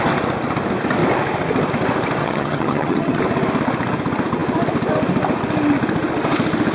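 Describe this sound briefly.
A boat's engine idling steadily, a fast, even throb.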